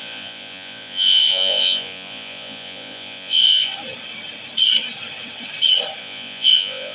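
Meat band saw running with a steady whine, its blade screeching each time it is fed through the boal catfish to cut a steak: one longer cut about a second in, then five quicker cuts about a second apart.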